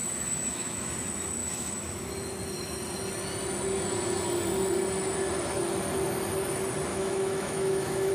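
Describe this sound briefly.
Passenger train running through a station, first with a steady loud rumble.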